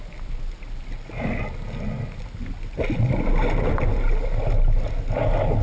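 Muffled underwater water noise picked up by a camera on a speargun as the diver swims, a low rumbling swish that grows louder about halfway through.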